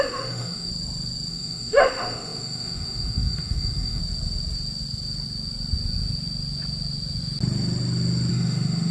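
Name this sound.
animal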